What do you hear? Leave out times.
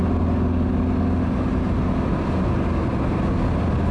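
Steady engine and road noise heard inside a car's cabin at motorway cruising speed: an even low drone with road rush over it.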